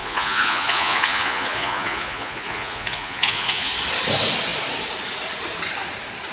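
Ice hockey play: skate blades hissing and scraping on the ice, with a few sharp clacks of sticks and puck.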